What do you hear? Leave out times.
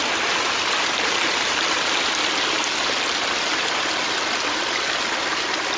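Water from a backyard pondless waterfall, spilling and splashing steadily over stone ledges into a rocky stream bed.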